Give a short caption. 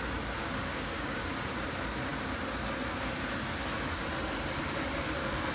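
Norton cylindrical grinder running, its 30-inch wheel grinding a metal roll with coolant flowing.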